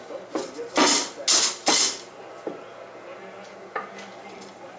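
Metal grilling utensils clattering in a kitchen drawer as a baby rummages through them: three loud clanks in quick succession about a second in, then a few faint clicks.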